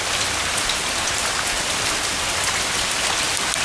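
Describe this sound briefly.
Steady rain falling on flooded ground and puddles, with scattered light ticks of drops.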